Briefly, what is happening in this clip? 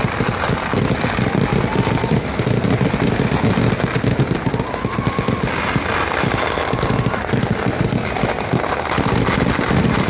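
Kerala temple-festival fireworks (vedikkettu) going off in a continuous rapid barrage.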